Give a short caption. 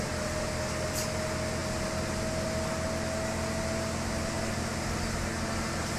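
Inside a 2011 New Flyer DE60LFR diesel-electric hybrid articulated bus with an Allison EP50 hybrid drive as it pulls away and gathers speed.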